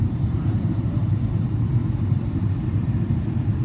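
Steady low rumble of an airliner in flight, its engines and airflow heard inside the passenger cabin.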